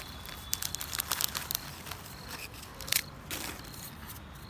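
Irregular crackling, crunching and scraping in dry, gravelly dirt as it is scuffed, with a sharper click about three seconds in.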